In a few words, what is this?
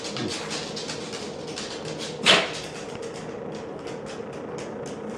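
dog sneeze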